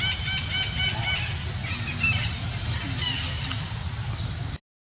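Macaques calling from the treetops: a quick run of about ten short, high, honking calls in the first second and a half, then scattered single calls, over a steady low rumble. The sound cuts off abruptly near the end.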